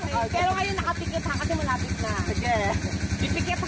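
Voices talking over the steady, evenly pulsing low hum of a small engine running.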